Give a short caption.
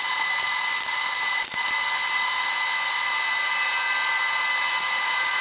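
Light clicks and ticks of hands working spark plugs and coil packs in an engine bay.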